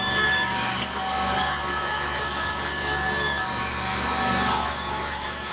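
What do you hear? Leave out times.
Table saw running and ripping a cedar fence picket lengthwise into strips, a steady motor hum under the noise of the blade cutting wood.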